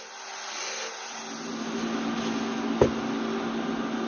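Small power sander grinding down weld spots on the steel wheel-house panel: a steady motor hum under a grinding hiss. There is a brief knock about three seconds in.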